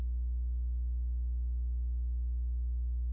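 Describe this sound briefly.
Steady low electrical hum with a ladder of overtones, and faint scattered ticks.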